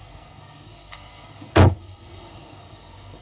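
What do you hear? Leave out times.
Ice hockey play close to the goal.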